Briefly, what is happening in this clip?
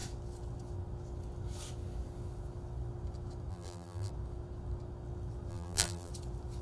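Nylon zip ties being worked on a bike frame: scattered small clicks and snips as the ties are pulled tight and their tails cut.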